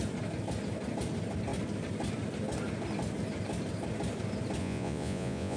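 A machine running steadily nearby: a low rumble with a regular click about twice a second.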